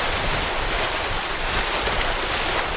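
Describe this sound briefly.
Strong gusty wind buffeting the microphone with a deep rumble, over wind-driven lake waves splashing against shoreline boulders.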